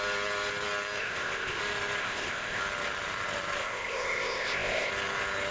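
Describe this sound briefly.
A 63cc gas scooter's small engine running under way.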